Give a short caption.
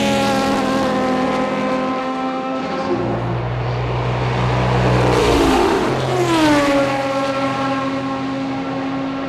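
Aston Martin DBR9 GT1 race cars' 6.0-litre V12 engines running hard at racing speed.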